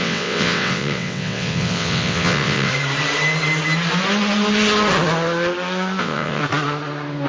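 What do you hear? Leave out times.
Rally cars passing one after another on a tarmac stage, each engine revving hard through the gears and backing off for the bends, so the pitch climbs and drops over and over.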